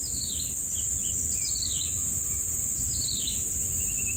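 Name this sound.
bird chick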